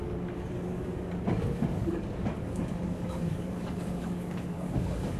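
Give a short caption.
Running noise inside a JR West Series 113 motor car as it pulls away from a station: the MT54 traction motors hum under a steady rumble, one tone rising slowly as the train gathers speed, and the wheels give a few clacks over the rail joints.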